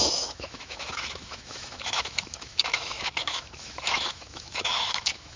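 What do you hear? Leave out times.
A person blowing on hot instant noodles held up on chopsticks, in a few loud breathy puffs, between slurping and chewing with small wet clicks.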